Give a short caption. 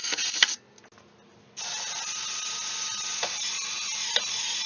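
A run of sharp clicks.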